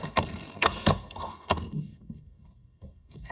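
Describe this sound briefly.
Makeup being applied and handled.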